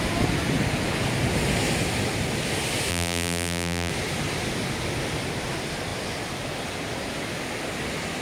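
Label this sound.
ocean surf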